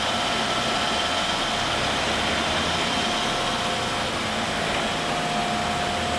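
Steady hum and hiss of the pumps and motors of a used-oil regeneration plant running, with a few faint constant whining tones.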